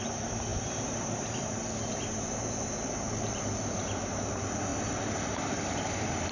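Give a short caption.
An engine running at low speed.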